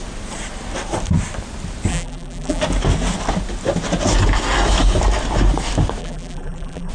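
Small dog spinning after its own tail on carpet: scuffling paws and body movement, with a sharp thump about a second in and busier scrambling noise in the middle.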